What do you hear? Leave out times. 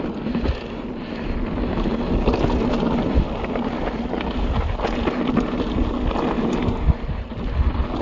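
Mountain bike riding a dirt trail: wind buffeting the microphone over the noise of the ride, with frequent knocks and rattles as the bike goes over bumps.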